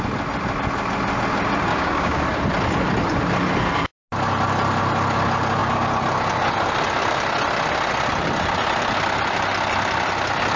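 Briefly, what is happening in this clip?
1997 International 4900 dump truck's DT466 7.6-litre inline-six turbo diesel idling steadily.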